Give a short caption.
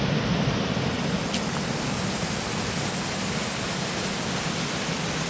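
Steady rushing of a stream's flowing water.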